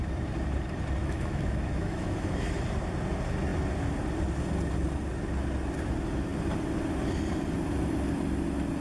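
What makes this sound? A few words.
diesel locomotive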